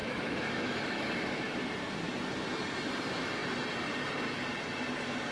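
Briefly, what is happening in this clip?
Passenger coaches of a train rolling past, a steady rumble of wheels on rails.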